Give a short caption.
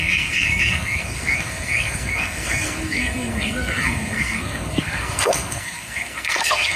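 Water splashing and sloshing at the pond's edge in a few sharp bursts.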